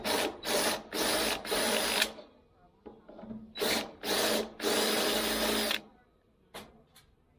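Cordless drill running in short trigger bursts as it drills a hole through the sheet-steel wall of an offset smoker. About four bursts come first, then a pause of a second and a half, then three more, the last about a second long.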